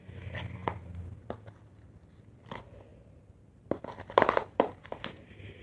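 Spoon stirring a sticky mix of white glue and shaving cream for fluffy slime in a bowl: soft squelches and spoon scrapes, coming thickest about four to five seconds in.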